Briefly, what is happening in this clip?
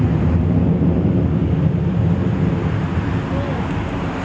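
Jet aircraft flying high overhead.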